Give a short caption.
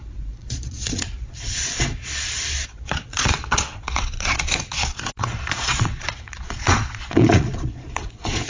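Paper handling: pages of small spiral-bound journals being turned and flipped by hand, rustling, with scattered sharp clicks.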